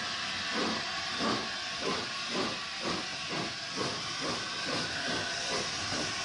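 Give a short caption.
LNER A4 Pacific steam locomotive No. 4464 'Bittern', a three-cylinder engine, moving off under steam.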